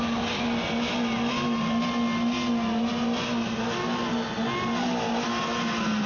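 A horn sounding one long, steady, low note, held throughout, with shorter higher toots from other horns and a noisy background of street traffic over it.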